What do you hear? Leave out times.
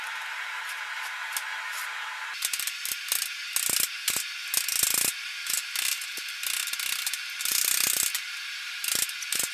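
Steady roar of a propane forge burner under clusters of hammer blows and clanking on hot steel flat bar as it is bent over a steel mandrel.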